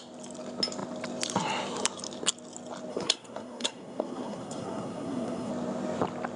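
Mouth sounds of two people sipping and swallowing drinks from glasses, with scattered small clicks, over a steady low hum.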